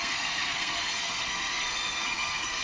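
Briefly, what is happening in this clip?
Vertical band sawmill running steadily, its blade sawing through meranti timber as the log is fed past it.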